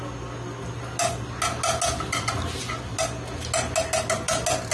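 A stirring utensil clicking and tapping against a small nonstick saucepan while butter is stirred to melt it, the irregular taps starting about a second in. A low steady hum runs underneath.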